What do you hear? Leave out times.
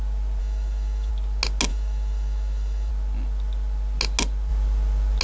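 Computer mouse clicking.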